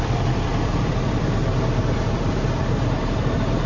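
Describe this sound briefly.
Cummins ISC six-cylinder diesel engine idling steadily, heard from inside the truck's cab.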